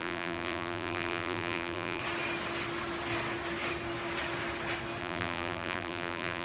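Fried snack processing line running: a steady mechanical noise of conveyors and motors, with a constant hum.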